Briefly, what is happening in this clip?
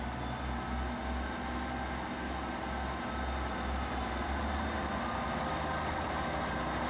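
Class 158 diesel multiple unit idling at the platform.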